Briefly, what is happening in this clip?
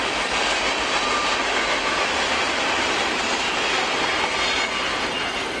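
CN grain train of covered hopper cars rolling past, a steady noise of steel wheels on the rails.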